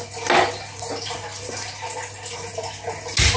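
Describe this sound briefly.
Steady low electrical hum from a freshly powered Ashley Super M8 mixer and its sound system.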